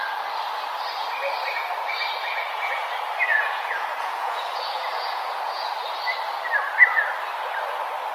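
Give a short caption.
Birds chirping and singing in the morning.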